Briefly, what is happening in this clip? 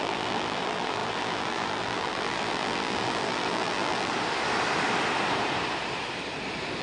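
Rough storm surf breaking on a sandy beach: a continuous wash of waves that swells louder as each breaker comes in and eases between them.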